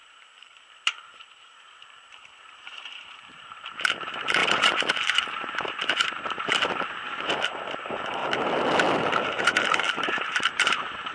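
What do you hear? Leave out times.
Mountain bike descending a rough dirt and gravel forest trail at speed, heard up close: tyre noise over the stony ground with a dense run of sharp knocks and rattles from the bike, over wind noise.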